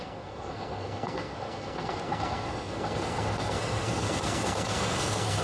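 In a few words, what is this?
train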